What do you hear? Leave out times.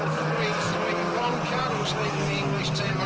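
A pack of banger-racing cars running hard around the track, their engines rising and falling in pitch as they accelerate and lift. A few sharp knocks are heard, typical of cars making contact.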